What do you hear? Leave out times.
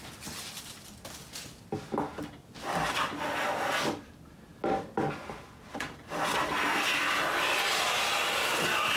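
A Siegley StS #7 jointer-size hand plane taking long shavings along a pine board's edge.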